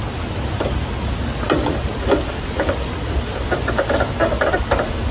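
Green metal canisters handled on a camp stove: a few sharp clinks and knocks, then a quick run of small scraping clicks around four seconds in. A steady low river rush runs underneath.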